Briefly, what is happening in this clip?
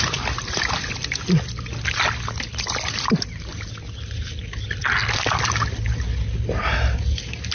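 Shallow water sloshing and splashing, off and on, as someone works by hand in a flooded field. A few short sounds drop quickly in pitch.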